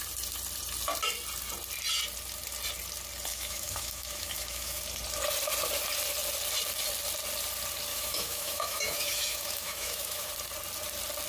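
Tomato halves frying in oil in a stainless steel pot, a steady sizzle. A metal utensil clinks and scrapes against the pot now and then.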